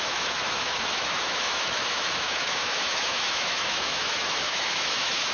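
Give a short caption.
A dense barrage of exploding firecrackers.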